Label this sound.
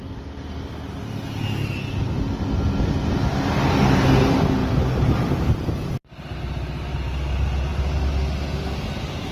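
truck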